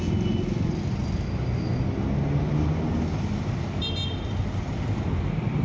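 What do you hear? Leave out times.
Busy city street traffic: a steady rumble of car, van and motorcycle engines and tyres passing below.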